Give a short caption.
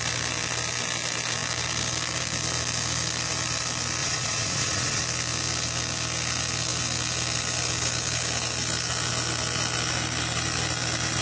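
AC TIG welding arc on thin aluminium sheet, a steady buzzing hiss, laying a quick first fusion pass along the seam without filler rod.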